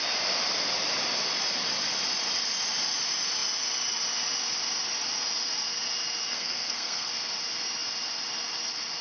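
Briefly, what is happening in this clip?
Aircraft turbine engine running: a steady hiss with a high whine that slowly falls in pitch.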